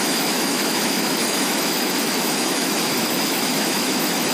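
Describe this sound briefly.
Steady rushing of a small river's flowing water, an even hiss that does not change, with a thin steady high tone over it.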